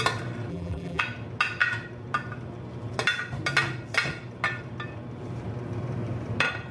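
A spoon knocking and scraping against a glass dish as chopped vegetables are pushed out of it into a pot of soup. About ten irregular clinks and knocks.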